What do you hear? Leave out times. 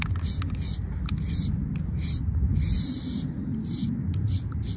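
Aerosol spray paint can hissing in many short bursts and a few longer sprays, with a low rumble underneath.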